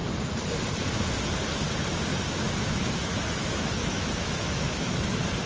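Venta Rapid, a very wide, low waterfall about two metres high: a steady rush of water pouring over the ledge, with a deep rumble under a hiss.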